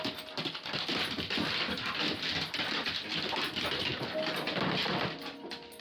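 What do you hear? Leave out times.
Two dogs play-fighting.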